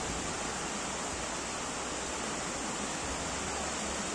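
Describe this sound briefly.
Heavy downpour: a steady, loud hiss of rain pouring onto roofs, cars and pavement, with a low rumble that comes and goes.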